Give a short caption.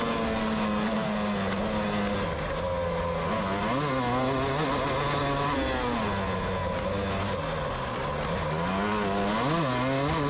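Motocross dirt bike engine heard on board, revving up and down continuously as it accelerates out of turns, shifts and backs off, lap after lap of rising and falling pitch.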